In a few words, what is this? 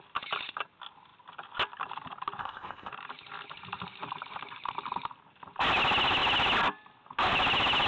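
airsoft gun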